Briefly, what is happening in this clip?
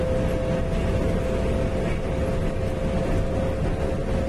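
Inside the cab of an old Scania truck cruising along a road: a loud, steady engine drone and road rumble, with a constant whine over it.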